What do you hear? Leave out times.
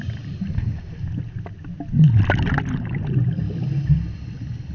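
Scuba diver breathing through an open-circuit regulator underwater: a hissing inhalation.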